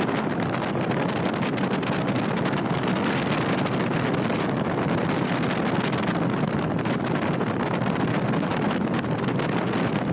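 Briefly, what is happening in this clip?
Paramotor engine and propeller running steadily, with wind buffeting the microphone.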